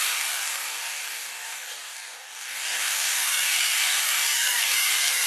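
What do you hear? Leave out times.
Stihl chainsaw cutting into a block of ice, a steady hissing rasp of the chain through the ice.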